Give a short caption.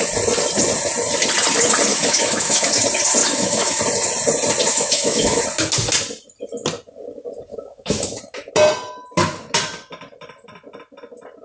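Kitchen tap running into the sink.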